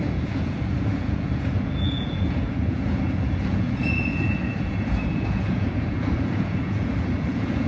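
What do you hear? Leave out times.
Intermodal freight train rolling through the station.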